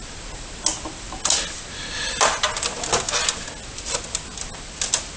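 Irregular light clicks and taps, about ten of them, the sharpest about one and a half seconds in, from a tool working the tension adjustment screw of a monitor arm.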